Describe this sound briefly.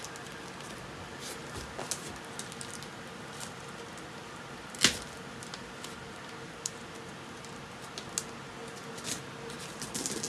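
Plastic shrink-wrap crinkling and tearing as it is pulled off a cardboard box.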